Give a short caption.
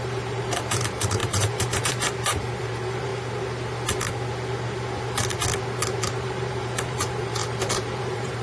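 Elevation turret of a Schmidt & Bender PMII 3-27x56 riflescope (MTC LT turret) turned by hand, its detents clicking in quick runs of clicks with short pauses between, as it is dialed back down toward zero. A steady low hum runs underneath.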